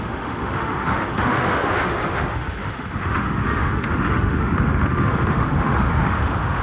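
Steady rumbling, rushing noise of a 4x4 vehicle on the move, with wind on the microphone.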